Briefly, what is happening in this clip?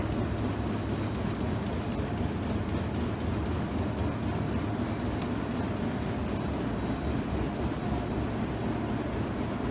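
Paper reel slitting and rewinding machine running steadily at production speed: an even mechanical rush of the paper web over the rollers and drives.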